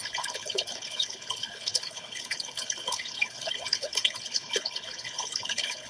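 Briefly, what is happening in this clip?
Aquarium water trickling and dripping steadily, a continuous patter of many small splashes.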